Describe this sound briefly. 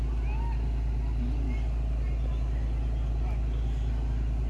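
A steady, unbroken low rumble, the kind given off by distant road traffic.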